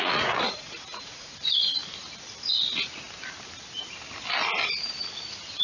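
Two short rustles of a nylon poncho and quilted liner being handled and folded over, about half a second in and again about four and a half seconds in, with faint bird chirps throughout.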